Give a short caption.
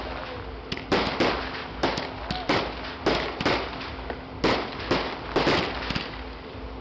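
Aerial fireworks display.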